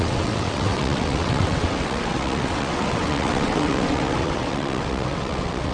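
Steady noise inside an Alstom Metropolis driverless metro carriage, an even rumble and hiss with no sharp events.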